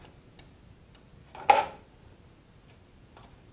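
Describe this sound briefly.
Small metal clicks and taps from a tractor ignition distributor being handled as a gasket is fitted.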